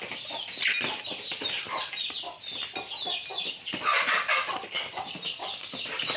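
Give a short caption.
Young chickens clucking and peeping again and again, with several louder calls standing out, over a constant patter of small clicks and taps from animals eating rice off a plastic mat.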